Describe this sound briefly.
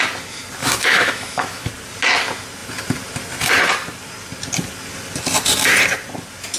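Kitchen knife chopping baby carrots on a plastic cutting board.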